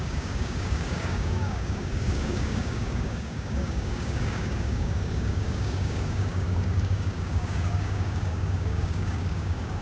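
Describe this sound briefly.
Wind buffeting the microphone over lake water washing and lapping against a boat ramp, with a low steady rumble underneath.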